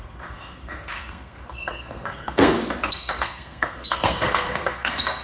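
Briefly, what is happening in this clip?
Table tennis rally: a celluloid-type ball clicking off rubber paddles and bouncing on a JOOLA table.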